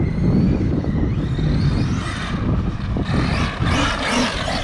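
Arrma Mojave 6S EXB RC truck driving, its brushless electric motor whining up and down in pitch several times as the throttle is worked, over a steady low rumble.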